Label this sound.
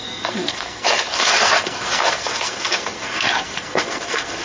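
footsteps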